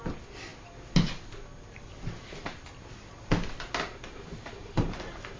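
Footfalls of walking lunges landing on the floor: a few scattered dull thumps, irregular and a second or more apart.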